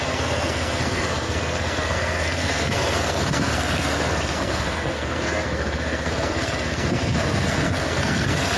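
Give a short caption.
Motorcycle engine running at low speed on a rough dirt track.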